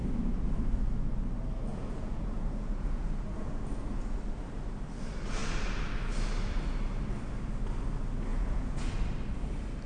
Poznan, Krolowej Jadwigi street, Maraton building - staircase
big, concrete staircase in the Maraton office building. workers going up the stairs. big, fireproof doors slamming on various floors causing immense reverberations. (roland r-07)
województwo wielkopolskie, Polska, 17 December 2019